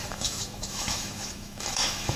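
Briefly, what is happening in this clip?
Hands kneading crumbly naan khatai dough in a stainless steel bowl: quiet rubbing and pressing.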